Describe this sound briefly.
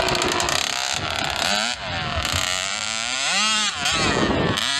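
Mini motocross bike's small two-stroke engine revving hard, its pitch rising and falling again and again with throttle and gear changes.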